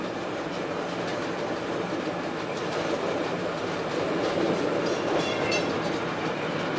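SAR 'Bluebird' diesel railcar running along broad-gauge track: a steady rumble with wheels clicking over the rail joints. A few short high-pitched tones are heard about five and a half seconds in, and the sound cuts off abruptly just before the end.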